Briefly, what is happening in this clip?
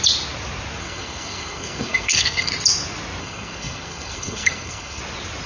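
Baby macaque giving a few short, high-pitched squeaks that come in two clusters, with a fainter one later.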